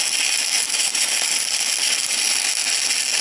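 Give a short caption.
Stick (arc) welding: the electric arc crackles and sizzles steadily as a bead is run.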